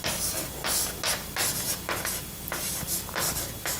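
Writing on a board: a series of faint, sharp taps and strokes, about eight of them, irregularly spaced, over a quiet room.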